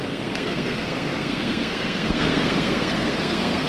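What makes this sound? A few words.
river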